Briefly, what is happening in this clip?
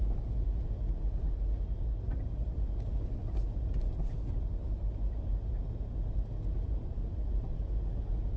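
Steady low rumble of a vehicle driving on a rough dirt and snow road, heard from inside the cabin: engine and tyre noise, with faint scattered ticks.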